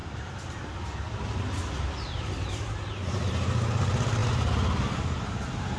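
A motorbike engine passing close by, rising to its loudest about three and a half to four and a half seconds in and then easing off.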